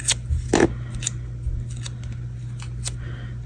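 Washi tape pulled off its roll and torn, heard as a few short, crisp rips and clicks, the sharpest just under a second in.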